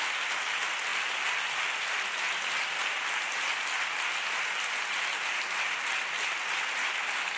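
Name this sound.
applause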